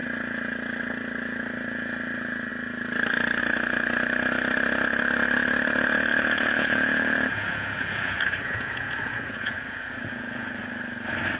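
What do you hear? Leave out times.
Vehicle engine running as it drives along a gravel dirt track.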